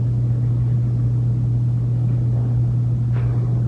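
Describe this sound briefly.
Freight train passing outside, a steady low rumble muffled through a closed window.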